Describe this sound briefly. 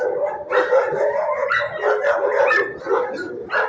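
Many kennelled shelter dogs barking at once: a continuous, overlapping chorus of barks and yelps with no pause.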